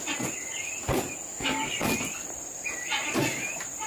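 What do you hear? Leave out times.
Crickets chirring steadily in a high, even tone.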